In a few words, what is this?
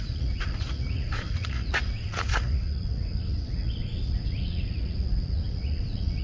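footsteps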